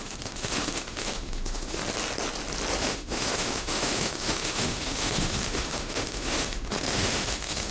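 Thin clear plastic bag crinkling and rustling continuously as a folded sweatshirt is pulled out of it by hand and the emptied bag is crumpled.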